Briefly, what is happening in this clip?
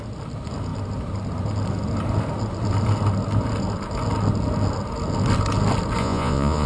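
Wind and road rumble on a handlebar-mounted action camera as a bicycle rides along a street, with car traffic.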